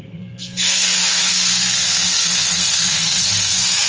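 Steamed mushroom pieces going into hot mustard oil in a non-stick kadai: a loud, steady frying sizzle starts suddenly about a second in and keeps on evenly.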